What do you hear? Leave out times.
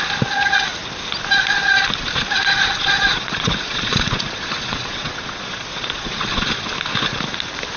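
Mountain bike, a Canyon Nerve, running fast down a dirt trail, with rattles and sharp knocks from the bike over the ground.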